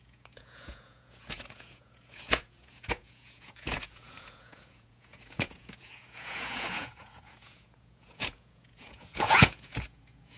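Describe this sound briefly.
VHS tapes in their sleeves and cases being handled and set down.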